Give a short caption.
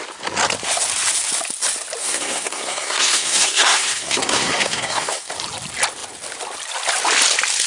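Ice slush and water sloshing and dripping as a long-handled scoop skims ice chips out of a freshly cut hole in lake ice, in a series of irregular scoops.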